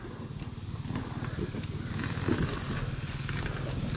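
Dirt bike engine running steadily at low revs on a rocky downhill trail, with a few brief knocks from the bike over the rocks.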